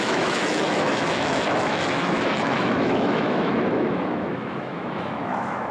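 Military fighter jet's engines roaring loudly as it passes low overhead, growing duller and fading after about four seconds.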